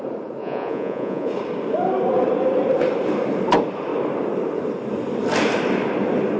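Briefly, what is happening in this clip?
Ice hockey play: skate blades scraping the ice over a steady rink din.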